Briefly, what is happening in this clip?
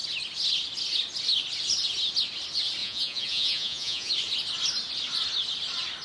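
A chorus of small songbirds twittering: many quick, high chirps overlapping in a dense, continuous stream.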